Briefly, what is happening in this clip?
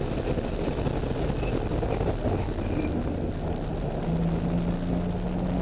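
2004 Porsche 996's flat-six engine heard from inside the car at track speed. Its pitch climbs repeatedly under acceleration and drops back at each gear change, with a longer fall in pitch as the car slows for a corner. Road and tyre noise sit underneath.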